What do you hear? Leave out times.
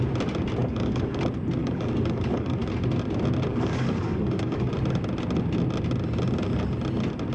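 Diesel railbus running along a branch line, heard from the driver's cab: a steady, even rumble and rattle of engine and wheels on the track.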